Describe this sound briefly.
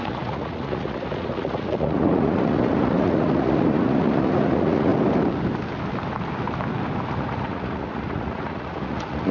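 Wind buffeting the microphone of a moving car, with tyre noise from a gravel road.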